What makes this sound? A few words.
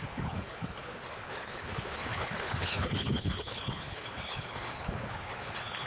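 bird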